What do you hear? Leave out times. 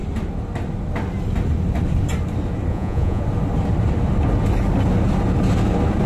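Diesel locomotive of a container freight train approaching and passing close by.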